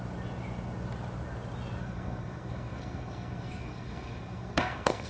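A thrown golf disc striking something hard about four and a half seconds in: two sharp knocks about a quarter second apart, the second with a short ringing tail, over a steady low hum.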